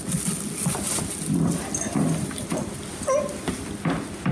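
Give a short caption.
Plastic wrap rustling faintly under hands on a glued veneer lid.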